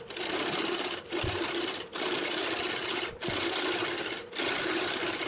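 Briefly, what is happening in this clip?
Wood lathe spinning a glued-up block cylinder, with a turning tool cutting it.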